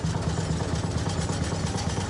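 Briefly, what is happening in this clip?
A.D. Baker steam traction engine running under load, belted to a threshing machine: a steady fast mechanical beat with a strong low hum and clatter from the thresher.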